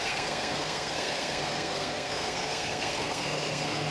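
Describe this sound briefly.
Pressure washer running loudly and steadily, its jet of water spraying onto the plastic blower wheel of an air conditioner's indoor unit.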